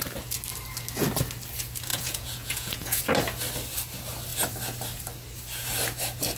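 Scattered clicks, light knocks and rubbing of hand tools working at a dirt bike's rear axle, loosening it so the chain can be tightened; one louder knock about three seconds in.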